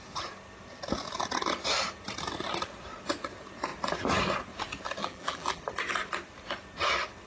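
Scissors cutting through a folded sheet of coloured card: a run of faint, irregular snips.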